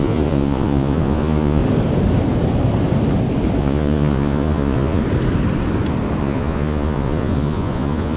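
Steady low rumble of wind buffeting the microphone at sea, with the wash of ocean waves beneath it.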